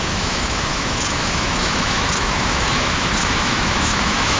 Sizun, France - Bords de l'Elorn, nuit d'été
Bords de la rivière Elorn
De nuit, l'été